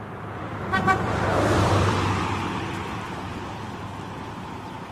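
A car drives past: its noise swells to its loudest about two seconds in and then fades away. A short horn toot sounds about a second in, just as the car approaches.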